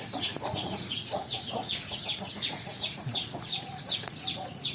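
Chickens calling: a rapid run of high, falling peeps, about four a second, with fainter lower clucking. A single sharp click comes about four seconds in.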